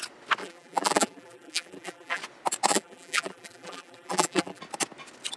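Eggs being cracked one after another on the rim of a stainless steel bowl: a string of short, sharp taps and shell cracks, with the shells pulled apart and the egg carton handled in between.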